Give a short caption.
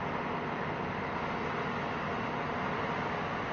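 Claas Tucano 320 combine harvester running steadily while harvesting rapeseed.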